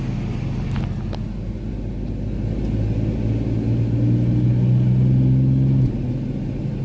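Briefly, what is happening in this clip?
Car engine and road noise heard from inside a moving car.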